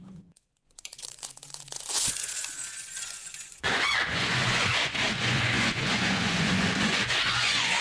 Make Noise Listening Exercises Reel 1
Formatted for use in the Make Noise Morphagene.
acousmatic, field-recording, mgreel, morphagene